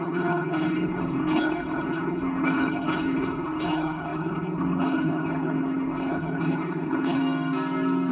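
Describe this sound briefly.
Church bells ringing together in a festive 'dopli' peal, a continuous stream of quick, evenly spaced strokes with the tones ringing on and overlapping.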